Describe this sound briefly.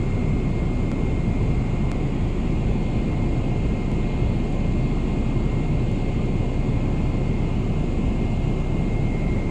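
Steady cabin noise of a Boeing 777-300ER airliner: an even low rush and drone of airflow and engines.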